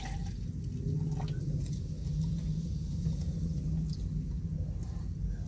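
Steady low hum in a car cabin, with a few faint clicks and small liquid sounds as soda is sipped from a plastic cup.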